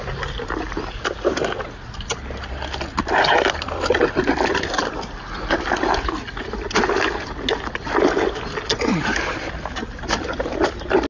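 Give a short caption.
Hippopotamus crunching and chewing fruit, with irregular wet crunches and mouth sounds.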